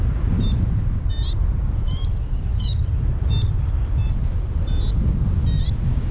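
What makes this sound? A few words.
variometer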